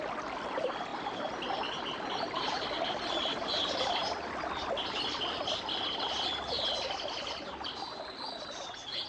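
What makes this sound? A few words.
stream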